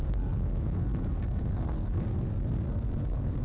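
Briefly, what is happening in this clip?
Boeing 737-800's CFM56-7B turbofan engines at high power, heard from inside the cabin over the wing during the takeoff roll: a loud, steady rumble with a heavy low end.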